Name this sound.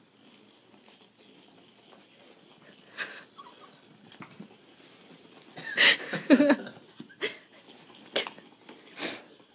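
dog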